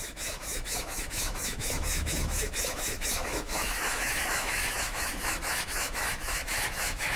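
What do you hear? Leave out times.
Hand sanding on a sculpture's surface.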